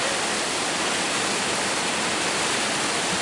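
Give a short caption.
Whitewater rapids rushing.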